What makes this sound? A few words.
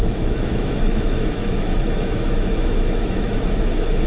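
car interior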